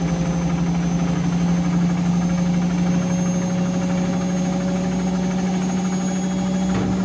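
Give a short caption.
Front-loading washing machine spinning at a steady high speed.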